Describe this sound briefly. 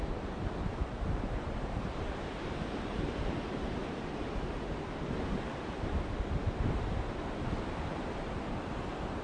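Gulf of Mexico surf washing steadily onto the beach, with gusty wind buffeting the microphone.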